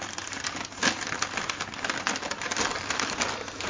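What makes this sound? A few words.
wrapping paper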